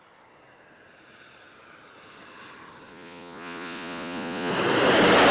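Saab JAS 39 Gripen fighter jet's single Volvo RM12 turbofan on approach with its landing gear down: a jet whine that swells steadily and becomes very loud as the jet comes close, about four and a half seconds in.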